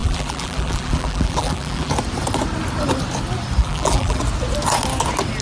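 Puppy gnawing at a whole pumpkin, its teeth scraping and clicking irregularly on the hard rind, with a cluster of sharper clicks about four and a half seconds in.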